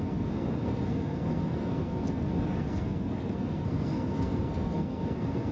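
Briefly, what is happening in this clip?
Airbus A320-200 cabin noise in flight: a loud, steady drone of jet engines and rushing air, with a steady whine and a lower hum held through it.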